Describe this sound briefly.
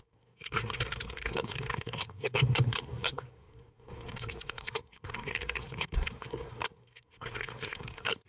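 Close-miked eating sounds: a person biting and chewing juicy fruit and soft cake, with wet squishing and many quick crunchy clicks, played back sped up. The sound comes in short stretches broken by abrupt silent gaps.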